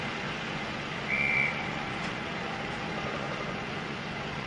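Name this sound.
hum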